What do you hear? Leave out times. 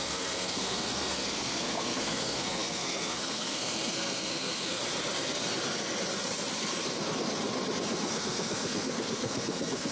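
Helicopter running at close range: a steady engine rush with a thin high whine.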